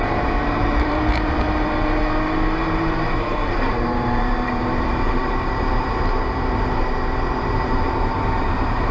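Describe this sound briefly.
Spec E36 BMW race car's straight-six engine at racing speed. Its pitch climbs slowly and drops off several times as the driver shifts or lifts for corners.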